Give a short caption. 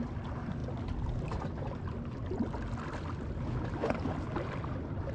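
Small waves lapping against the shoreline rocks, with wind on the microphone and a few light taps and clicks scattered through it.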